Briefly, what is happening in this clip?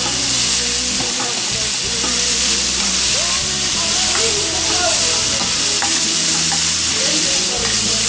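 Beans frying in hot olive oil in a large metal pan, a steady sizzle, stirred with a spatula that scrapes and taps against the pan now and then.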